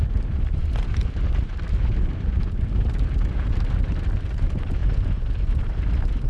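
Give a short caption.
Wind buffeting the helmet-mounted camera's microphone, a heavy steady rumble, during a fast downhill mountain-bike descent, with the tyres crunching and chattering over loose dirt and small rocks.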